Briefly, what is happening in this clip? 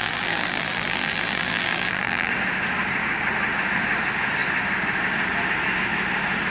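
Passenger train standing at the platform: a steady hiss of air with a low steady engine hum underneath.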